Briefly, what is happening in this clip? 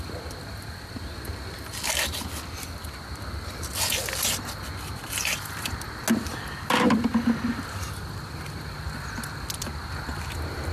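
Scattered knocks, clicks and scrapes of hands and tools at work while a catfish is skinned and cleaned over a plastic bucket.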